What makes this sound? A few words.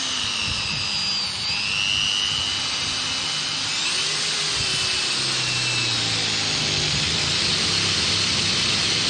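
electric drill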